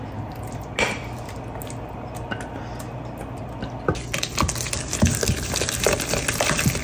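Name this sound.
spatula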